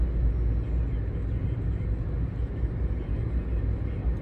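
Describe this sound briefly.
Road noise inside a moving car.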